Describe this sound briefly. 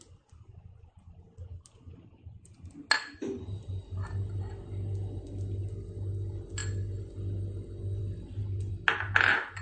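Popping candy crackling, with scattered small sharp pops at irregular intervals.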